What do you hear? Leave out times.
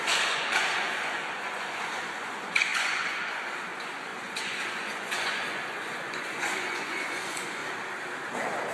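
Ice hockey play in an indoor rink: skates scraping the ice under a steady wash of noise.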